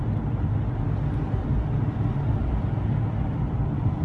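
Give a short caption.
Inside the cabin of a 2015 Mercedes-Benz C300 4MATIC.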